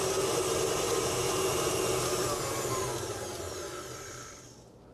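KitchenAid stand mixer running fast, its flat beater creaming butter and sugar in a steel bowl. About three seconds in, the motor's whine falls in pitch and the mixer winds down to a near stop.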